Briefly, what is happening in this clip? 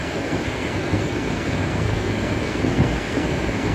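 Cabin running noise of a Moscow metro 81-765.2 'Moskva' car under way.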